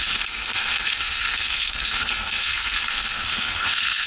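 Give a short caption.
Mountain bike tyres rolling through dry fallen leaves on a dirt trail: a continuous crunching and crackling, with many small clicks and knocks, louder in stretches.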